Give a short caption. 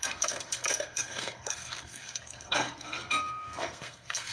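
A dog eating dry kibble from a metal pot: irregular clinks and rattles of pellets and muzzle against the metal.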